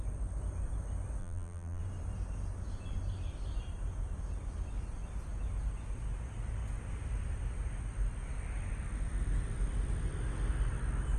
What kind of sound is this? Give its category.
Soundscapes > Urban